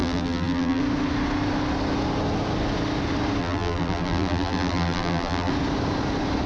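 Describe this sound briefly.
Ski-Doo Renegade Adrenaline snowmobile engine running at a steady cruising speed: a constant droning note over a broad rushing noise.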